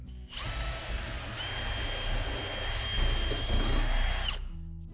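Milwaukee cordless drill spinning a small wire wheel inside a rusty mower roller end, scouring out rust and burrs. It starts about half a second in, runs steadily for about four seconds as a motor whine over a harsh scraping hiss, and then stops.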